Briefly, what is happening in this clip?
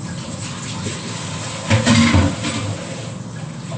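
Washing up at a kitchen sink.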